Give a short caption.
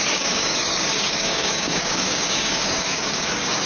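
Sliced onions frying in hot oil in an iron kadai: a steady sizzle with a few scrapes and clicks of a metal spatula.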